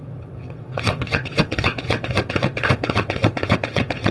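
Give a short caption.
A tarot deck being shuffled by hand.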